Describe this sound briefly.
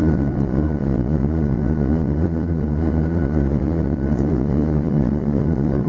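Steady, loud cabin noise of a Boeing 737-900ER climbing after takeoff: the deep drone of its CFM56-7B turbofan engines and rushing airflow, with a thin steady whine above it.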